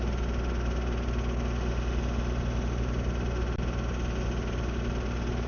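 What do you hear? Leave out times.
Home movie film projector running.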